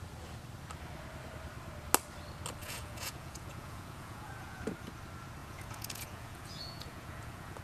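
Close-up eating sounds: king crab meat being chewed and sucked from the shell, with scattered sharp clicks and smacks, the loudest about one and a half seconds in.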